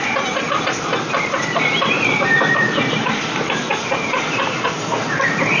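Chicken clucking softly, a steady run of short clucks about four a second, with a few thin high whistled bird calls over it.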